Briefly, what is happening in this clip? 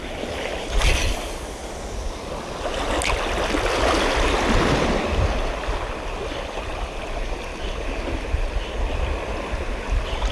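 Small waves washing over a rocky shoreline, with wind rumbling on the microphone.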